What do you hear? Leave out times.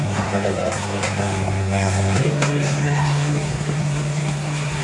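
Several people talking in the background over a steady low motor hum.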